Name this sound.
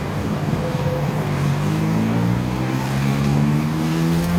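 traffic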